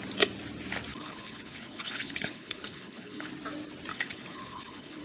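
A cricket trilling in one steady, high, finely pulsing tone, with scattered short wet clicks and smacks of eating by hand.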